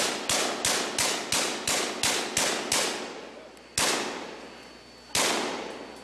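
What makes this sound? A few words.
Gatling gun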